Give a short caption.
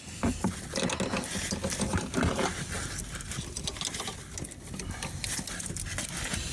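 Spanners clicking, knocking and scraping on a rusted anti-roll bar link nut as it is worked back and forth while its spinning stud is counter-held: irregular metallic clicks and knocks.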